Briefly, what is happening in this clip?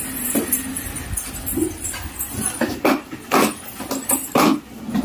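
Light jingling throughout.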